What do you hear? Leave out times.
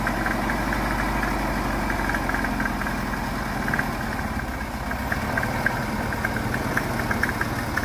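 Diesel engine of a loaded homemade logging truck running steadily under load with a knocking clatter as it crawls through mud. The sound changes abruptly a few times.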